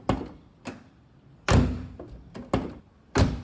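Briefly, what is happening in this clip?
BMW Z4 door being opened and slammed shut over and over, with rubber door-lock dampers fitted over the latch striker.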